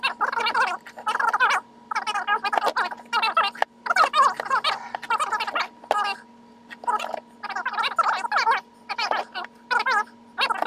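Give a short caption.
A man's voice played fast-forwarded: rapid, high-pitched, chattering speech with no words that can be made out, over a steady low hum.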